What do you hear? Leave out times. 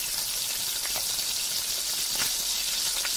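Sliced red onions sizzling in hot oil in a wok, with faint ticks and scrapes as a wooden spatula stirs them.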